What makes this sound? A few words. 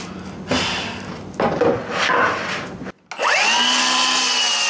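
power tool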